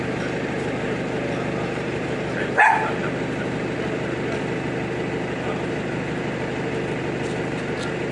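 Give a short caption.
Flatbed tow truck's engine idling steadily.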